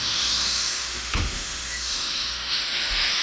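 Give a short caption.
Tomatillos sizzling steadily in a hot pan as they brown and char.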